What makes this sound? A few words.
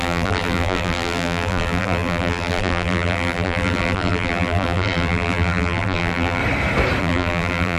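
steam train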